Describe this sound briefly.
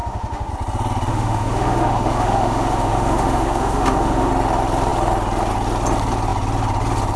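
Motorcycle engine running while the bike rides a rough dirt track, heard from the rider's seat.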